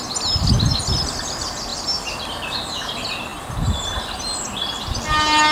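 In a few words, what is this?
train horn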